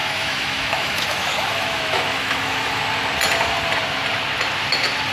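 Automatic round-bottle labeling machine running with a steady hum and whir, while empty glass jars on its conveyor clink now and then, four sharp clinks, the loudest about three seconds in.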